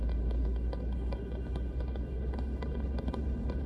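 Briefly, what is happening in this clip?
Steady low engine and road rumble heard from inside a moving truck's cab, broken by three long horn blasts.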